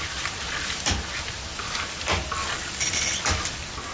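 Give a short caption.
Onions and potato strips sizzling steadily as they fry in oil in a wide pan.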